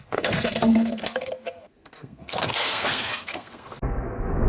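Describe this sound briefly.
A car tyre rolling over and crushing objects on asphalt, in several short cuts: crackling and cracking.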